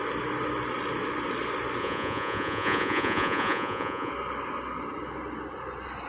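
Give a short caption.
Caterpillar E120B excavator's diesel engine running steadily under load with a steady whine as the machine digs and swings.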